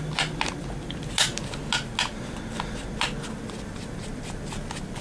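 Small screwdriver unscrewing the front screw from the frame of a Tokyo Marui Glock 19 airsoft pistol: about half a dozen sharp little clicks of metal on screw and frame in the first three seconds or so, the loudest about one and a half seconds in.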